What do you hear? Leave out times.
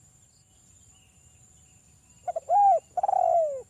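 Spotted dove cooing.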